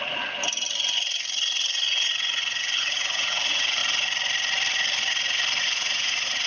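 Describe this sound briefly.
Stone CNC router spindle running and machining a stone slab.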